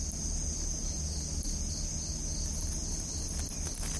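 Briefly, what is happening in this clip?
Insects chirring steadily, a faint high-pitched drone.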